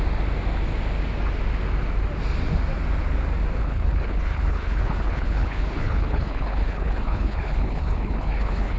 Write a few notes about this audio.
Night on the coast, Traffic Sound, Sound of the waves